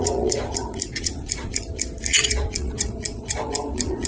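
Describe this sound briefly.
1960 Westclox Bull's Eye pocket watch's pin-lever movement ticking in a rapid, even beat.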